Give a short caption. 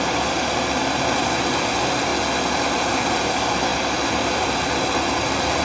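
Gas torch burning with a steady hissing rush of flame while it heats the head of an engine valve.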